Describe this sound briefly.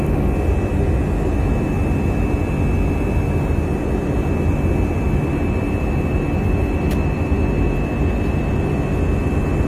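Airliner cabin noise in flight: a steady rush of engine and airflow with a thin, steady high whine over it.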